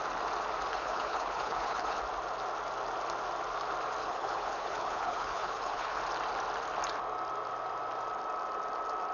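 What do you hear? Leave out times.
Pork belly, tofu and zucchini sizzling in a shallow broth on a griddle pan.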